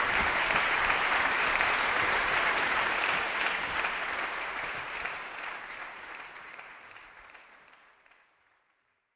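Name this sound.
applause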